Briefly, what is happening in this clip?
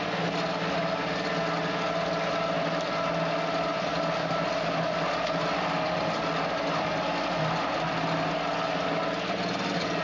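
Kioti CK2610 compact tractor's three-cylinder diesel engine running steadily at an even speed.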